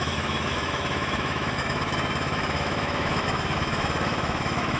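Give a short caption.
Woodland Mills HM122 portable bandsaw mill running, its small gasoline engine driving the band blade steadily as the saw head is pushed along a log.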